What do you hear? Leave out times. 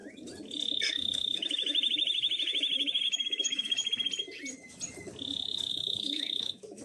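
Caged canaries and goldfinches singing: many quick chirps and whistled notes throughout.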